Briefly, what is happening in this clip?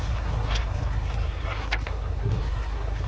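1958 Massey Ferguson 35's 2.5-litre three-cylinder diesel engine running steadily under load, pulling a mounted two-furrow plough through the soil.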